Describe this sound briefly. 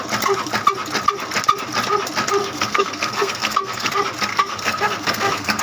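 Old horizontal stationary diesel engine with a large flywheel running under way, with a steady, quick, regular beat.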